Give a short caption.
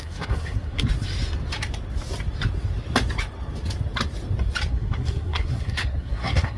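Snow brush sweeping and scraping snow off a pickup truck's windshield: irregular scrapes, brushing strokes and sharp taps, over a steady low rumble.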